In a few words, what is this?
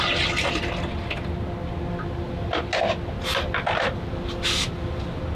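water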